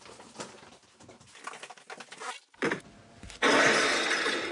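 A person spinning around in a small room: faint shuffling and small knocks, then about three and a half seconds in a low thump and a sudden loud rush of noise that fades slowly.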